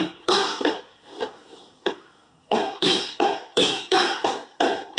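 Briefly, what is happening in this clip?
Metal taps on tap shoes striking a wooden floor, dancing repeated double paradiddles (dig, spank, dig, spank, step, heel) as a fast, even run of sharp clicks.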